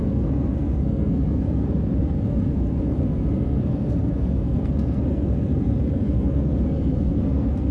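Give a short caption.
Steady cabin noise of an Airbus A319 climbing after takeoff, engine and airflow heard from inside the passenger cabin, deep and even in level.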